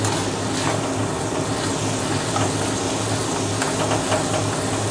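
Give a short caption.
Ginger-garlic paste sizzling in hot oil in an iron kadai, stirred and scraped with a metal spatula.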